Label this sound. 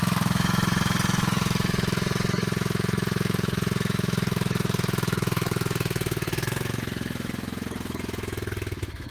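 water pump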